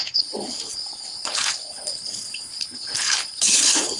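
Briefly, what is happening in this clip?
Kitchen utensils knocking and scraping against a stainless steel pot of boiled corn, a scattering of short sharp clinks, over a steady pulsing trill of crickets.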